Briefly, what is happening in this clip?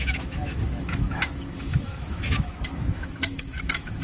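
Irregular metallic clicks and knocks from a wrench turning a VW Polo TDI diesel's crankshaft over by hand, rotating the engine one full turn after a timing belt change to check that the valves don't hit the pistons. A low steady hum runs underneath.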